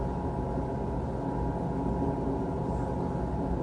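Room tone: a steady low hum carrying faint steady tones, with one short click near the end.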